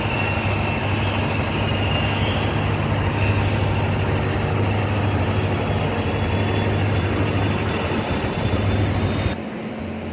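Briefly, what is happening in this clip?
Cummins diesel generator set starting up and running with a loud, steady low drone.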